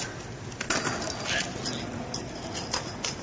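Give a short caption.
Sharp clacks of a kick scooter and a skateboard striking concrete.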